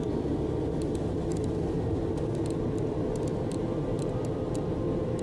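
Steady road and engine noise inside a moving car's cabin.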